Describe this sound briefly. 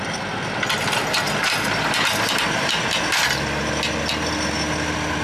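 Diesel engines of a loader and tractors running under load as a cultivator stuck in mud is pulled out on a chain.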